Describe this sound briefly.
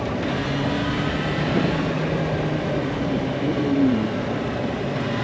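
Motorcycle engine running steadily while riding, its pitch stepping up or down a few times.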